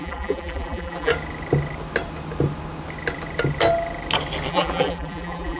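Scattered light plastic clicks and knocks from a hand-held radio-control transmitter, with a cluster of clicks about three and a half to four and a half seconds in. A faint steady high-pitched whine runs underneath and drops out briefly in the middle.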